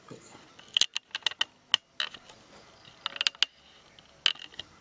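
Sharp clicks from a smartphone handled while its camera is in use: a quick run of clicks about a second in, another cluster a little past three seconds, and one last click near the end.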